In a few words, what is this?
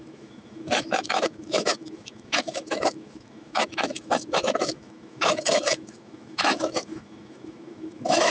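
spoon scraping pan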